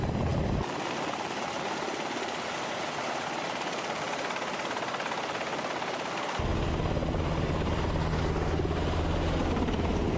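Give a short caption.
US Navy MH-60 Seahawk helicopter running on a carrier deck, its turbines and main rotor giving a loud, steady low thrum under a rushing hiss.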